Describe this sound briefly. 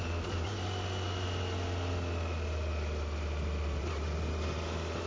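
BMW K1100LT's liquid-cooled inline-four engine running under way, its note stepping up and down in pitch several times with throttle and gear changes, over a steady rush of wind.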